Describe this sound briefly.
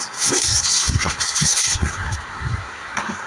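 Handling noise from an impact drill and its plastic side handle being picked up and fitted: scattered light knocks and clicks.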